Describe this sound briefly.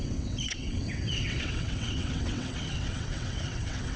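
Outdoor stream-side ambience: insects buzzing steadily at a high pitch, with a low rush of water underneath.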